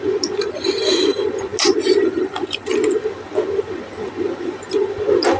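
A person chewing a mouthful of roti and curry, with faint wet mouth clicks and smacks. A sharper click about one and a half seconds in is the loudest sound.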